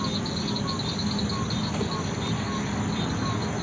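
Night insect chorus: crickets trilling in quick pulses, with a short chirp repeating about twice a second and a low steady hum underneath.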